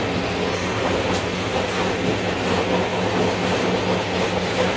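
Indian Railways passenger coach running along the track, a steady rumble and rattle of wheels and coach with a low steady hum, heard from inside the coach's toilet compartment.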